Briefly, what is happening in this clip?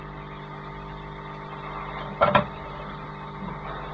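Hot air rework gun hums steadily, with two sharp knocks from the phone being handled, the first the louder.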